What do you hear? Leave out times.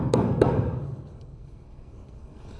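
A series of sharp taps and knocks, each with a short ring after it, coming in two irregular clusters.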